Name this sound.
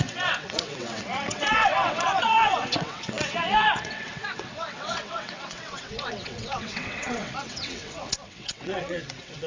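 football players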